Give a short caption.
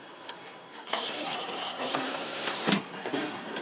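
Automated engine-assembly machinery.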